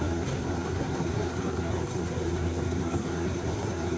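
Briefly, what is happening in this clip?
Airliner cabin noise during the descent to landing: the steady drone of the engines and airflow heard from inside the cabin, with a thin high whine held throughout.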